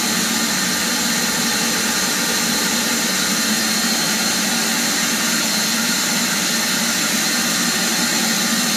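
Hart 6-gallon stainless steel wet/dry shop vacuum running steadily: an even rush of air from its motor with a high whine over it.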